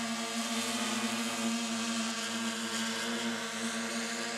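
A motor or engine running steadily at constant speed, a pitched hum over a hiss, with no change in speed.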